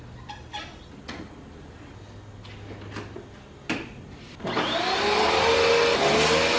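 Kärcher K1700 electric pressure washer starting up about four and a half seconds in: the motor spins up with a briefly rising whine and then runs steadily, under the hiss of the water jet. A few light clicks come before it.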